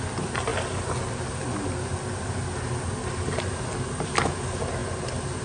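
Wooden spatula stirring a thick coconut-milk stew of prawns and vegetables in a stainless steel pot, with a few sharp knocks of the spatula on the pot, the loudest about four and a half seconds in. A steady low hum runs underneath.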